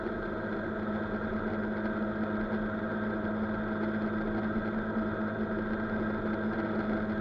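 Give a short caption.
Maxi-scooter engine droning steadily at highway cruising speed, mixed with wind and road noise.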